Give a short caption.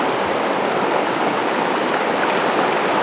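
Whitewater rapids rushing steadily, an unbroken wash of river noise.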